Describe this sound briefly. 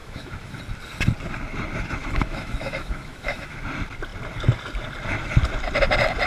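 Sea water lapping and splashing around a kayak, with a few sharp knocks on the hull and gear.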